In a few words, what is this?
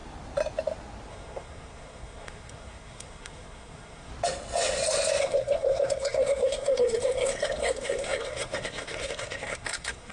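pouring water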